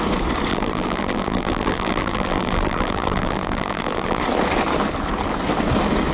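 Steady rushing rumble of a bicycle rolling down a packed-snow trail on Schwalbe Ice Spiker Pro studded tyres: the tyres running over hard snow, mixed with wind on the microphone.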